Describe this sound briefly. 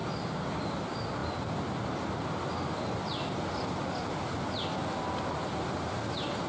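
Steady insect buzzing.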